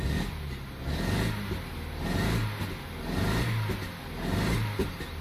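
Vauxhall Astra H's Z14XEP 1.4-litre four-cylinder petrol engine, heard from inside the cabin, revved lightly in repeated blips about once a second and running rough with a misfire. One cylinder has no compression, which the mechanic puts down to a faulty valve.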